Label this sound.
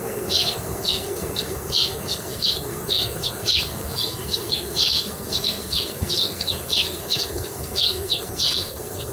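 house sparrow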